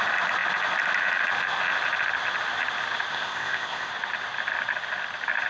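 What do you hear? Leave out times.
Road and tyre noise with clicks and rattles from beneath a moving truck, picked up close to the rear axle and driveshaft. It fades steadily as the truck slows to a stop.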